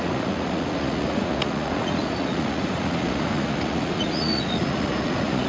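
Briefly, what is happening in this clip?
Heavy storm surf from a hurricane swell, big and sloppy, breaking and washing up the beach and around the pier pilings and rock jetty: a steady, unbroken rush of churning water.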